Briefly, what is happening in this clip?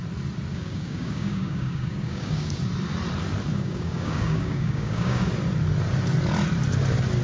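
A 70cc four-stroke Baja Dirt Runner dirt bike engine running and revving as it rides around a dirt track.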